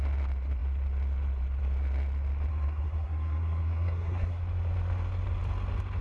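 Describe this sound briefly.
Briggs & Stratton LO206 single-cylinder four-stroke kart engine running under racing load, heard on board. Its pitch rises and falls several times as the kart accelerates down straights and slows into corners.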